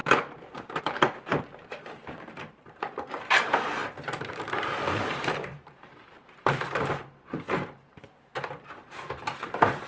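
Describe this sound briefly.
Cardboard box and plastic packaging being handled and opened. Scattered taps and knocks come first.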